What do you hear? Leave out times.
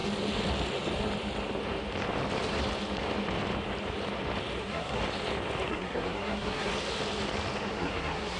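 Tugboat's engine running steadily under way, a constant low drone, with the rush of water along the hull and wind buffeting the microphone.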